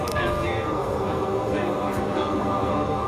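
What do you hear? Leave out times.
Steady drone of the large pumps and motors of an aquarium life support filtration system, a dense even hum of many tones, with faint voices over it.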